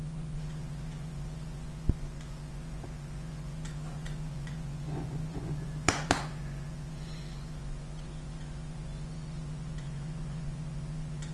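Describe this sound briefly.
Loud, steady electrical hum with several stacked tones, typical of mains hum on the recording.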